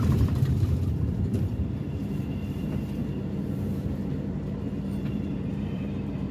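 Hong Kong green minibus heard from inside the cabin: low road and engine rumble eases over the first couple of seconds as the bus slows to a stop, then the engine idles with a steady low hum.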